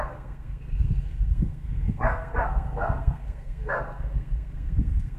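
A dog barking: five short barks, three of them in quick succession about two seconds in, over a steady low rumble.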